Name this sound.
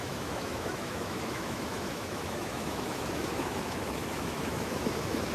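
river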